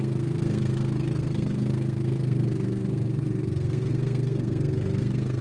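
Pump boat's engine running steadily under way: an even, unbroken drone over a steady hiss.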